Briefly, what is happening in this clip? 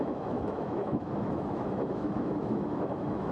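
KiHa 100 diesel railcar running along the line, heard from inside the cab: a steady engine drone under dense running noise, with wheels clattering over rail joints.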